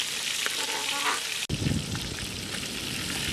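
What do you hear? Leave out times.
Large pieces of masala-coated fish deep-frying in hot oil in a wide wok: a steady sizzle with bubbling.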